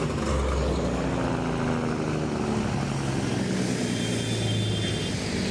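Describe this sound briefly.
Heavy diesel truck's engine brake (jake brake) firing, a loud pitched blatting that steps up and down with engine speed.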